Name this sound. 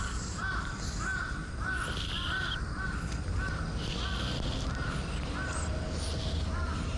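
crow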